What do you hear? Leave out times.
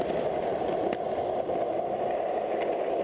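Skateboard wheels rolling over rough asphalt, a steady loud roar.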